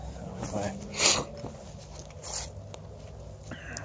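A man says a brief "okay", then soft breaths and rustling steps on grass as he moves the camera back. A faint steady low hum runs underneath.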